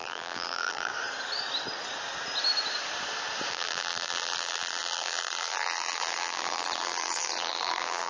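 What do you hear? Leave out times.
Kyosho Ultima DB RC buggy with a brushless motor running on asphalt.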